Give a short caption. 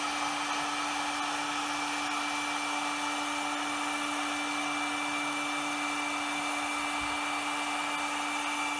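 CNC router spindle running with a steady whine while its cutter mills outlines into a white-faced wooden panel, over a hiss from the cut.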